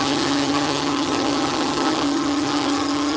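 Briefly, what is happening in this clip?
Pro stock two-wheel-drive pulling truck, a 1950s Chevrolet pickup, running at high revs under full load as it drags a weight-transfer sled, the engine pitch climbing in steps through the pull.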